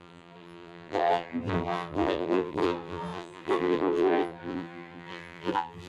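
Metal kitchen utensils clinking and clattering: a quick run of sharp knocks starting about half a second in and dying away past the middle, with a couple more near the end.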